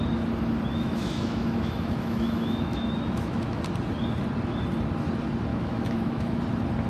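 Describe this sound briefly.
Railway station platform ambience: a steady low hum over a rumbling background noise.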